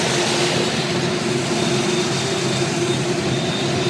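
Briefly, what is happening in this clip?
Freight train of tank cars rolling past.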